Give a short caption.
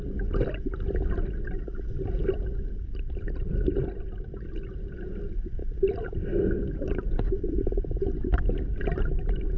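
Muffled underwater water noise picked up by a camera just below the surface: a steady low rush and gurgling of moving water, with many small crackles and pops throughout.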